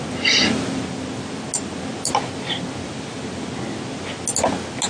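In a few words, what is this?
computer mouse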